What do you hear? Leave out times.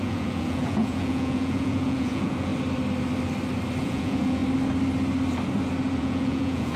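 Hyundai crawler excavator's diesel engine running steadily under load as the machine digs and pushes at a tree, with a few short knocks.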